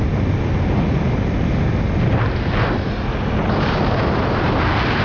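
Motorcycle ridden at about 87 km/h on an expressway: steady, loud wind rush over the microphone, with the engine and tyre noise underneath.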